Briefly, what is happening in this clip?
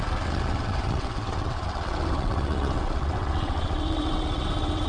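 Royal Enfield Himalayan's single-cylinder engine running steadily under way, with wind and road noise on the GoPro's built-in microphone.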